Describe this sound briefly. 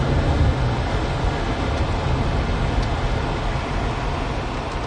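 Strong storm wind gusting against a phone microphone.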